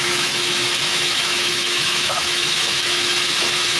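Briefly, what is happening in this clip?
Duck bulgogi in sauce sizzling steadily in a frying pan while metal tongs stir and turn it, with a few light clicks of the tongs against the pan.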